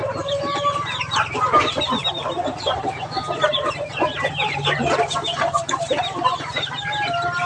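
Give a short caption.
A flock of young heritage chickens clucking and chirping continuously as they peck at feed in a wooden trough, with scattered sharp clicks of beaks striking the feed and trough. A steady low hum runs underneath.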